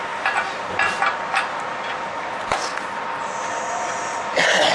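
Steel nuts and bolts clinking against a steel machine frame as they are fitted by hand to a bearing housing, several small metallic clicks and one sharp click, then a loud short burst near the end.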